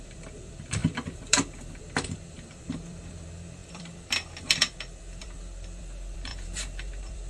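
Metal clicks and clinks of steel gearbox shafts and gears being seated by hand into a D50B0 engine's aluminium crankcase half: several short sharp taps spread through, a pair of them close together about halfway. A low steady hum sits underneath and swells in the second half.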